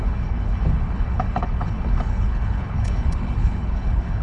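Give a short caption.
Light metallic clicks and clinks of a hand tool and bolts against an aftermarket steering-wheel quick-release hub as it is bolted up, over a steady low rumble.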